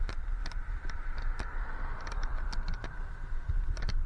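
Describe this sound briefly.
Wind buffeting the microphone of a moving bicycle: a heavy, fluctuating rumble with steady road hiss and frequent irregular clicks and rattles.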